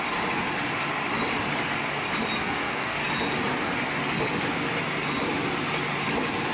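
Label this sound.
mesh welding machine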